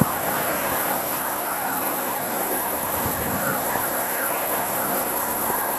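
A steady, very high-pitched insect chorus, an even fast trill that does not let up, over a soft rustle of wind in the bushes.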